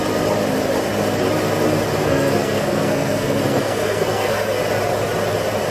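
Steady mechanical hum of plastic-processing machinery running, over a rushing hiss from green plastic granules pouring out of a steel bucket into a steel hopper. Some of the hum's higher tones drop away about four seconds in.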